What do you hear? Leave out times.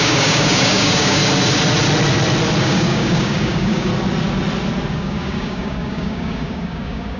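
Boeing 747-400 airliner's four General Electric CF6-80C2 turbofans at takeoff climb power as the jet passes overhead.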